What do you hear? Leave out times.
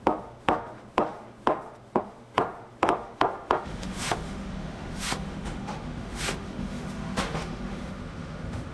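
A cleaver cuts down through a stack of dough sheets around a round wooden template, knocking against the wooden board about twenty times in quickening strokes.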